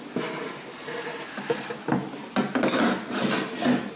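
Plastic pusher tool shoving the small metal baking pan through an Easy-Bake Oven's slot: a scraping rub that starts about two and a half seconds in and comes again shortly after, with a few light knocks before it.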